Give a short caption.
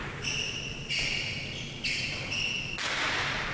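Jai alai rally.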